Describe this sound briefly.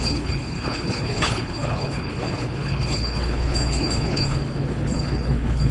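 Steady low hum of a convenience store's refrigerated display cases, with a faint high whine.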